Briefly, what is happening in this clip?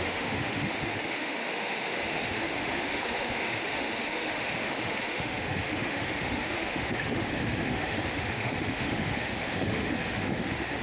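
A rocky mountain stream rushing steadily over stones.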